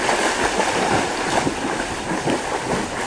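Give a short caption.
A person swimming in a shallow river, arms and legs churning and splashing the water in an uneven run of splashes.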